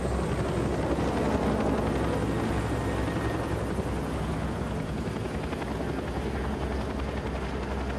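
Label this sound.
helicopter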